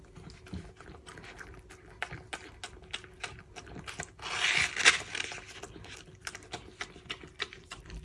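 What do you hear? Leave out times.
Miniature dachshund licking ice cream from a hand-held cup: faint, steady small wet licking and smacking clicks, with a few louder bursts now and then.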